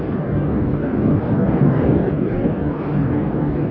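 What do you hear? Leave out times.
River rapids rushing and splashing against an inflatable kayak and its paddle, a steady loud churn of whitewater.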